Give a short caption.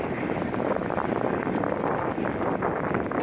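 Mountain bike rolling down a dry dirt and loose-rock ridge trail: steady tyre noise with many small clicks and rattles over the rough ground, and wind buffeting the helmet-mounted microphone.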